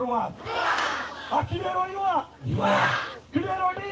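A man shouting short calls through a microphone and loudspeaker, and a large crowd shouting back together, twice, about two seconds apart: call-and-response rally chanting.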